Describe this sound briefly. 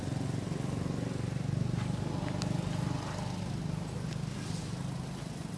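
Motor engine noise from passing traffic, a steady low hum.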